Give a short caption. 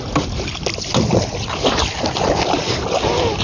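Water splashing and sloshing around a small boat, with many sharp knocks and clicks scattered throughout.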